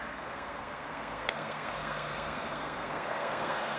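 Steady background noise with a distant engine's low rumble that swells and fades through the middle, and a single sharp click about one and a half seconds in.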